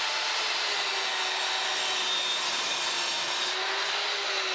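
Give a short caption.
Benchtop table saw running and ripping a hardwood board, with a steady motor tone over the cutting noise.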